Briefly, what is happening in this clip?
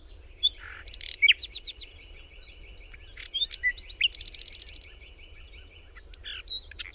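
Birdsong: several small birds chirping and singing in quick, high, sliding notes.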